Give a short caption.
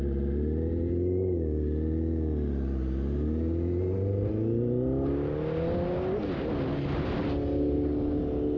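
Motorcycle engine idling.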